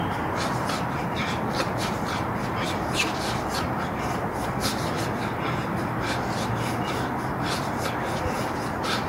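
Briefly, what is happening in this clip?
Feet shuffling and scuffing on a concrete floor during shadowboxing footwork, with irregular light ticks and a few sharper scuffs, over a steady background hiss.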